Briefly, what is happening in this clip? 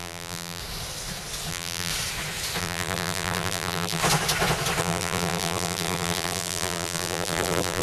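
Two steam locomotives, a GWR 57XX pannier tank and an LMS 3F 0-6-0 tank, double-heading a passenger train as it approaches and passes, with rapid exhaust beats and wheels on the rails.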